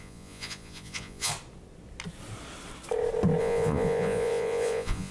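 Desk phone keypad buttons clicking as a number is dialed, with one sharp click about one and a half seconds in. A steady two-second ringing tone then comes over the speakerphone while the call goes through, with a couple of soft knocks during it.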